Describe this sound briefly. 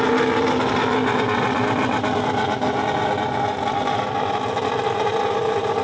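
A Mercedes-AMG F1 W10's 1.6-litre turbocharged hybrid V6 runs at a steady, even high idle.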